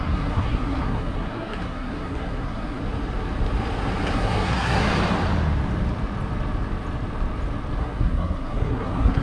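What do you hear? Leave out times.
A pickup truck passing close by in the opposite direction.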